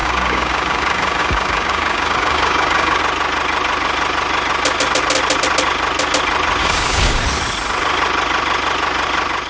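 Tractor engine running steadily at idle, with a run of about eight quick clicks a little past halfway; it stops abruptly at the end.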